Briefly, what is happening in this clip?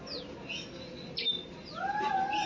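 Kitten meowing.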